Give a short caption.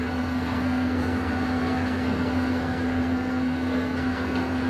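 Pakistan Railways AGE-30 diesel-electric locomotive running at speed, heard from the cab: a steady engine drone with a held humming tone.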